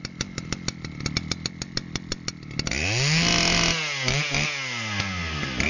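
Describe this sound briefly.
Vintage Husqvarna 285 CD two-stroke chainsaw idling with a regular firing beat.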